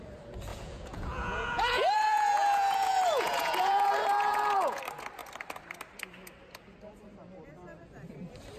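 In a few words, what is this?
crowd cheering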